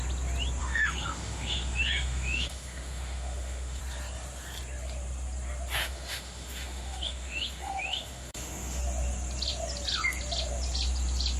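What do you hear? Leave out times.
Rural outdoor ambience: birds chirping and calling on and off.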